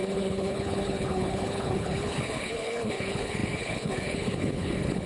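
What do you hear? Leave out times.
KZ2 shifter kart's 125cc two-stroke engine at racing speed, heard onboard, its pitch rising, falling and stepping down again and again as the kart goes through the gears and the corners.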